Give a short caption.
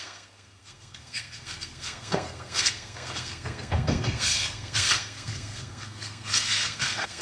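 Irregular metallic clinks, knocks and rubbing from hand work on a jacked-up car's front wheel, as the wheel is spun by hand and rocked to check the wheel bearing for play. The sharpest clinks ring briefly.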